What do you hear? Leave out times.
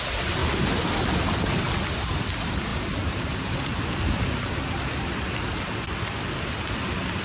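Heavy rain and running floodwater make a dense, steady rushing noise.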